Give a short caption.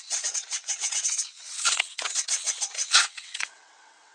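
A coil brush scrubbing across the fins of an air handler's evaporator coil in quick, repeated rasping strokes.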